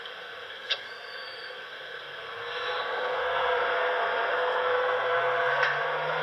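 Sound system of an HO scale GG1 electric locomotive model playing electric-locomotive sounds through its small speaker. There is a click about half a second in. A couple of seconds later a steady hum comes up, and a low tone slowly rises in pitch, like equipment spooling up.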